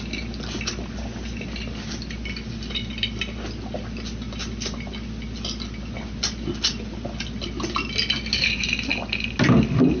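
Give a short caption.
Small clicks and scrapes of crab legs and shells being handled and picked apart at a glass dish while eating.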